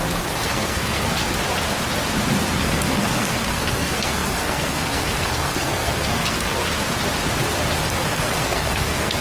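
Steady rain falling, with a few sharper taps of single drops landing close by.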